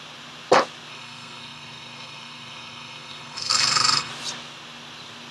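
A single sharp click about half a second in, then a brief pitched sound lasting about half a second a little before the two-thirds point, over a faint steady hum; otherwise near silence.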